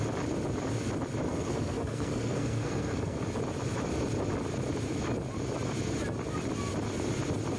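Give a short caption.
Speedboat under way at speed: a steady engine drone mixed with rushing water from the hull and wake, and wind buffeting the microphone.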